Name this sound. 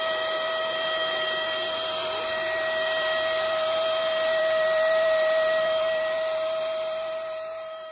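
paint sprayer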